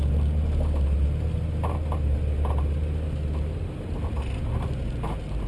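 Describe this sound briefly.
Off-road 4WD engine running at low revs while crawling over a rocky track, its pitch rising and falling with the throttle.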